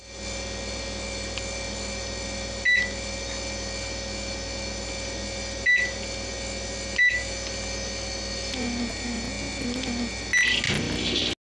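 Microwave oven humming steadily, with three short keypad beeps as the cooking time is set. A fourth beep and a louder burst of noise come near the end.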